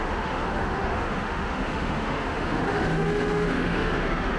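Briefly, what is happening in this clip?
Steady road traffic on a busy city street, with cars running and passing.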